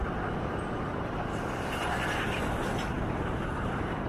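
Steady multi-lane highway traffic noise from trucks and cars, swelling louder about two seconds in as a heavy vehicle passes close by.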